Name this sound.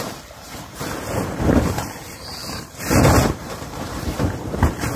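tent rainfly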